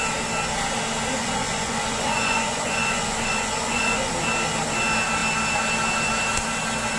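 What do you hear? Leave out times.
Hot-air heat gun running steadily, its fan blowing with a steady motor whine, heating the cracked front glass of a phone to loosen it for replacement.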